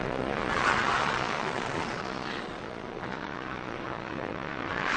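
Hawker Hunter jet noise passing overhead, a continuous rushing sound that swells about half a second in and again near the end.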